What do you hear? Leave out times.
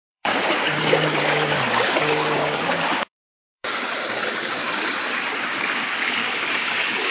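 Shallow stream flowing over rocks, a steady rush of water, with splashing and sloshing as a clay pot is rinsed and dipped in the current. The sound comes in several short stretches broken by brief silent gaps.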